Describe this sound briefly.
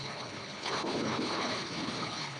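A child plunging into a swimming pool.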